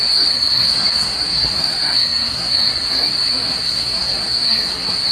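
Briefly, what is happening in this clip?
Crickets trilling in a continuous high-pitched chorus over a faint low background hiss.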